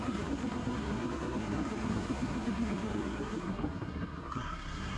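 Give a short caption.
Cat D3 crawler dozer's diesel engine running under load while it pushes brush and logs, heard from the operator's seat.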